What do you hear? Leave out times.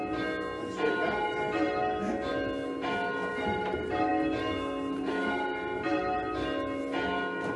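A ring of four church bells, cast by John Taylor & Co. of Loughborough in 1878 and tuned F, E-flat, C and F with a tenor of about 15 cwt, rung in rounds. The bells strike one after another in a steady, even, repeating sequence, each note ringing on under the next.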